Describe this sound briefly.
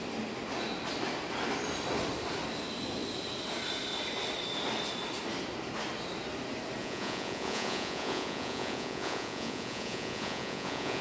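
New York City subway R62 train on the 3 line entering the station and running along the platform: a steady loud rumble of steel wheels on rail.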